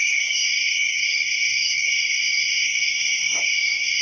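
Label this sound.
crickets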